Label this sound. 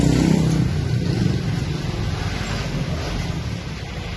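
traffic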